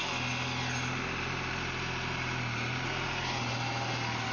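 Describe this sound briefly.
Diesel tractor engine running steadily while working a front-end loader in soil.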